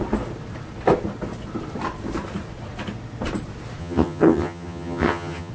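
Rustling with scattered light clicks and knocks as small items are handled and packed into a handbag. One sharper knock comes near the end.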